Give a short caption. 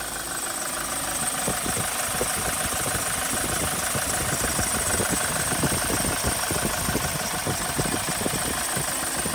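Hyundai Porter II truck's common-rail diesel engine idling.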